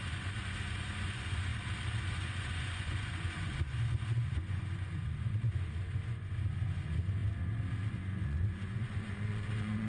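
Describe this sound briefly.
Lotus Elise engine pulling hard uphill in an open car, with heavy wind noise on the microphone.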